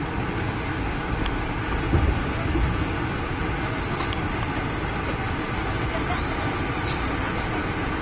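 Amtrak passenger train running, heard from inside the coach: a steady low rumble of wheels on rails, with a few faint clicks and a slightly louder knock about two seconds in.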